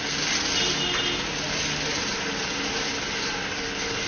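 Bicycle bottle dynamo running against the tyre as the bike is pedalled, a steady whir with a faint hum, generating the current that charges the phone.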